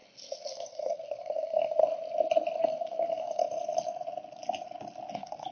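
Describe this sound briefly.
Hot tea poured in a thin stream from a teapot into a ceramic mug.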